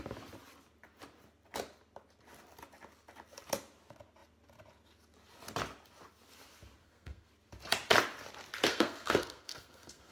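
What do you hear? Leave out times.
Scissors cutting and scraping through packing tape on a cardboard box: scattered snips, scrapes and crinkles.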